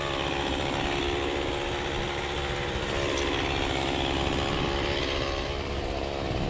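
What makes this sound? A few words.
chainsaw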